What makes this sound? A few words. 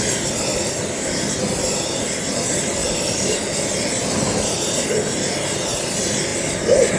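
torch flame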